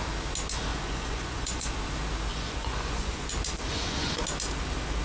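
Computer mouse clicking four times, each click a quick double tick of press and release, over faint room hum.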